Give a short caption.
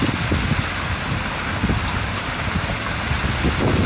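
Heavy rain falling into standing water: a steady hiss of drops splashing on the surface.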